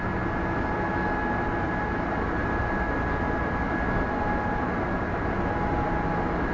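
Sanyo 5000 series electric train running between stations, heard from inside motor car KuMoHa 5010 with its Mitsubishi MB-3020 traction motors: a steady rumble of wheels and running gear with a steady whine held at one pitch.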